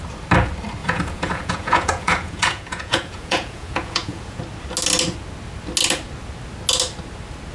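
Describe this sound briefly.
Small hand-work handling noises: scattered clicks and scrapes of a screwdriver turning a small screw and a metal cord clamp being fitted against a wooden cabinet.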